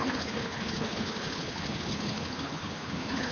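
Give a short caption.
Komatsu PC200 hydraulic excavator's diesel engine running as it digs.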